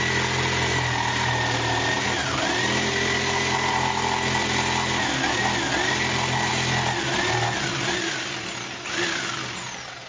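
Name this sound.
jigsaw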